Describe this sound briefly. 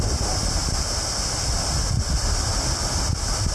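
Waterfall pouring into a pool: a steady rushing hiss of falling water.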